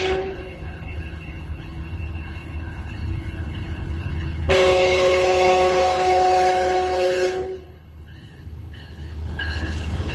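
Metrolink commuter train's locomotive horn sounding a multi-note chord: a short blast at the start, then a long blast of about three seconds from about four and a half seconds in, over the locomotive's low engine rumble. Near the end the train's cars roll past close by with a swelling rush of wheel and rail noise.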